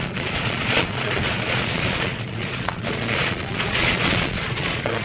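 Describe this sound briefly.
Thin plastic carrier bag crinkling and rustling as hands grip it, open it and pull at it, the rustle coming and going in uneven spells with a few sharp crackles.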